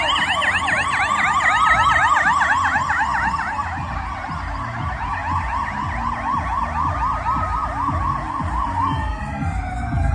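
Several police escort sirens sounding at once: fast yelping sirens layered over a slower rising-and-falling wail, with the low rumble of passing vehicles underneath. The yelping fades out about eight and a half seconds in, leaving the slow wail sweeping down and back up.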